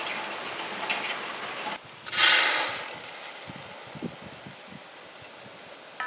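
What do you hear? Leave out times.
Quick clicking and scraping of goat intestine being cut on a boti blade.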